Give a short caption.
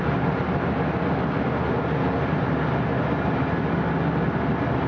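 Komatsu bulldozer's diesel engine running steadily under working load, heard close from the operator's seat.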